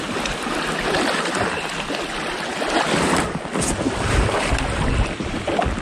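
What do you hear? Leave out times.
Small waves lapping against a kayak's hull, with wind on the microphone.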